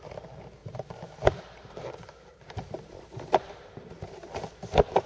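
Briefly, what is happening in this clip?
T-bar floor-finish applicator on a pole being worked across a hardwood floor.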